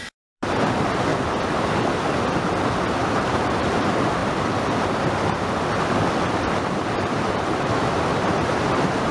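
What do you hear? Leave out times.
An ultrasonic cleaning tank's electric circulation pump runs with a steady motor hum and a high whine, and water churns in the tank.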